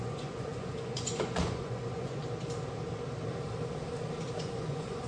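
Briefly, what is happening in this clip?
Marinated beef strips being laid into a buttered frying pan with metal tongs: short clicks and clatters of the tongs against the pan and plastic container.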